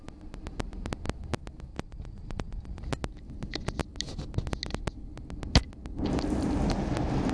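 CTA 2600-series rapid-transit car running, heard from inside: a low rumble with a fast, irregular run of sharp clicks. About six seconds in, the running noise steps up suddenly to a louder, steady rush.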